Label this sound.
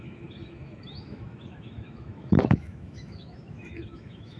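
ambience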